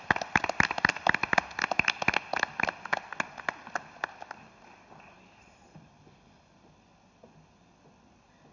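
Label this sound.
applause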